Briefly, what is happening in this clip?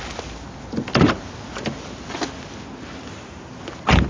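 Door of a Porsche 911 GT3 being opened and the driver getting in.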